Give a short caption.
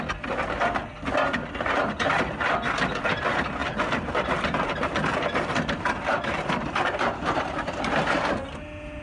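Concrete block-making machine working: a steady motor hum under irregular metallic clanking and knocking from the mould and pallets.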